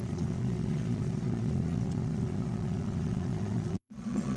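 A boat's engine running steadily, an even low drone. It cuts out abruptly for a split second near the end.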